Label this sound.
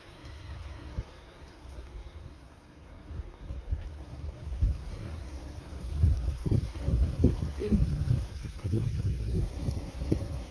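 wind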